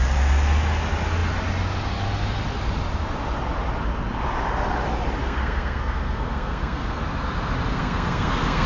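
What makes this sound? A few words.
siren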